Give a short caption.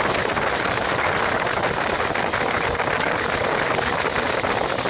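Speedboat running at speed: a steady engine drone mixed with rushing water and wind buffeting the microphone.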